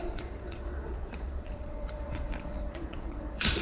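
Light metallic clicks and taps as a TVS Metro engine's cylinder head is fitted over the timing chain onto the cylinder. One louder metal clunk comes near the end as the head is set down on the block.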